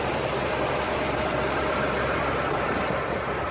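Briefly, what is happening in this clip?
Boat engine running steadily under way, with water rushing past the hull.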